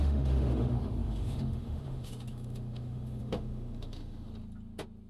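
Rally car engine heard from inside the cabin, dropping from a drone to a steady idle after about a second and a half as the car slows at the marshals. Two sharp clicks come about three and a half and five seconds in, and the sound fades away at the end.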